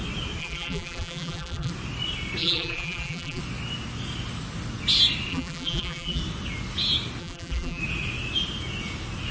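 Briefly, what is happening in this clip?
Songbirds calling and singing.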